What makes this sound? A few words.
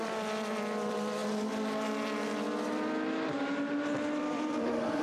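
race car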